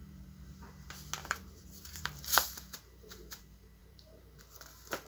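Bag of cornmeal crinkling as it is picked up and handled, a few short crackles and knocks, the loudest about two seconds in.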